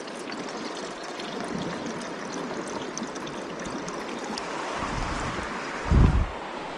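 River water rushing steadily, with scattered light clicks and a short, loud, low thump about five and a half seconds in.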